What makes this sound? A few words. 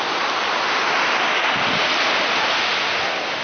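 ocean surf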